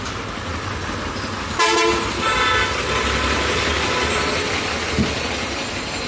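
Tata 3118 covered-van truck's diesel engine and tyres rumbling as it passes close in busy street traffic, swelling for a couple of seconds after the horn. A vehicle horn gives a short double toot about one and a half seconds in, and a brief thump comes near the end.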